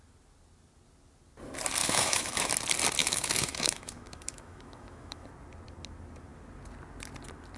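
Paper burger wrappers crinkling as wrapped burgers are picked up and handled: a loud burst of crinkling starting about one and a half seconds in and lasting about two seconds, then softer scattered crinkles and ticks of the paper.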